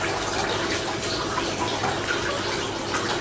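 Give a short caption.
Steady rushing hiss of background noise, with a few faint clicks of a metal fork on a ceramic plate.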